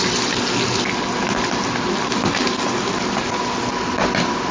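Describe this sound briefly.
Smoked fish sisig frying in hot butter and oil in a nonstick pan, a steady sizzle.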